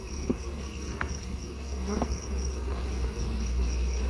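An insect chirping in a quick, even, high-pitched pulse, about four to five chirps a second, with a few faint clicks of a hive tool working the frames of a wooden hive box and a steady low rumble underneath.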